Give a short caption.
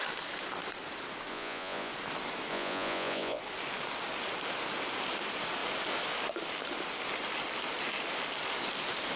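Sausage slices and cherry tomatoes sizzling steadily in a small frying pan over a spirit burner.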